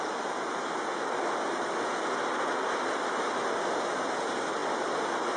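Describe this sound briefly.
Steady rushing noise with no clear source.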